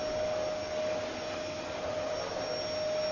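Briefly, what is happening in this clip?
Vacuum cleaner motor running with a loud, steady whine over a rushing hiss.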